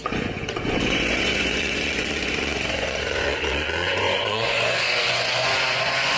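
Two-stroke gas cut-off saw running after a pull start, idling with a steady engine note that rises and wavers about three and a half seconds in.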